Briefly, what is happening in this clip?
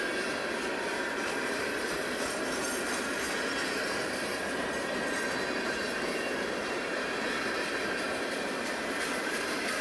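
Empty steel hopper cars of a freight train rolling past: a steady rumble of wheels on rail with thin wheel squeal and rapid clicking over the rail joints.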